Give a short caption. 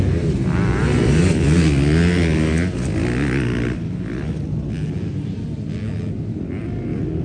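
MX2-class motocross bikes racing, their engines revving up and down over and over as the riders accelerate and shift.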